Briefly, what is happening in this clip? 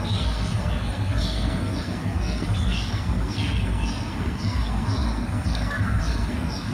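A bird calling over and over.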